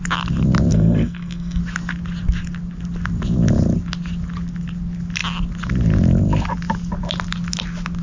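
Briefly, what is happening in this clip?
Newborn French bulldog puppies suckling, with many small wet clicks and smacks.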